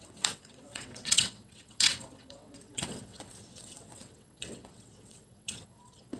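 Close-miked eating sounds: a string of about ten short, wet mouth smacks and chews at uneven spacing as she eats a mouthful of rice with snails, the loudest about one and two seconds in.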